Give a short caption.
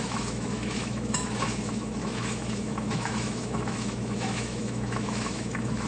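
Hands mixing a ground-beef patty mixture in a bowl, with about five light clinks of the bowl spread through, over a steady low hum.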